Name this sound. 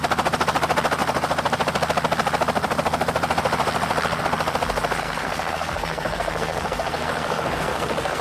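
helicopter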